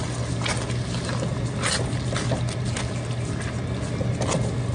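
Metal spatula stirring sliced carrots and potatoes through a thick cream sauce in a wok: wet squishing and sloshing, with a few sharp scrapes and taps of the spatula against the pan, over a steady low hum.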